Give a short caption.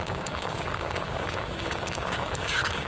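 Banana pieces bubbling and sizzling in boiling sugar syrup in a metal pan, a steady frothy hiss. A few sharp clinks and scrapes of a metal spoon on the pan.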